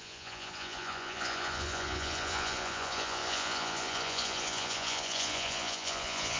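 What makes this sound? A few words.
frying food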